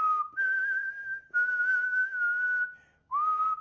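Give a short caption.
A man whistling a tune: single clear notes, held and stepping up and down in pitch in short phrases.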